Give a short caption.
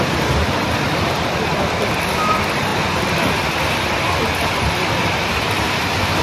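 Several O gauge model trains rolling past close by on three-rail track: a steady noise of metal wheels running on the rails.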